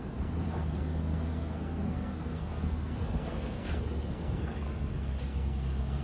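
Open-sided safari truck driving along, its engine running with a steady low drone.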